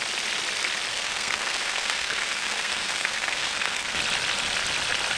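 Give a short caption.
Hot oil sizzling under a whole black pomfret frying in a large pan, with sharp crackles as fresh curry leaves go into the oil.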